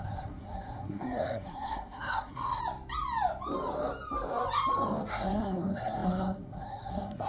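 Month-old Doberman puppies whining and yelping in a string of short, high cries, several at once in the middle stretch: a litter crying to be let out of their pen.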